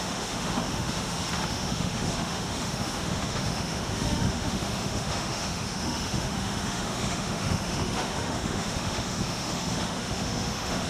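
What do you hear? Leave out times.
Wind buffeting the microphone over choppy water rushing past a surfski's hull, with a motorboat running close alongside and throwing its wake.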